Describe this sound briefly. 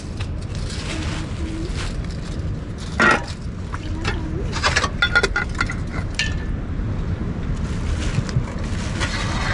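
Scattered clinks and taps of a glass spice jar and metal cooking pots and trays being handled, with some rustling.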